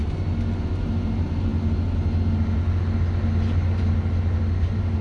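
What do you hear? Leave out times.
Scania bus engine running while the bus is under way.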